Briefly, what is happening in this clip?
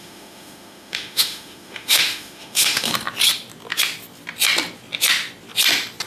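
Hot oil sizzling and crackling around potato balls deep-frying.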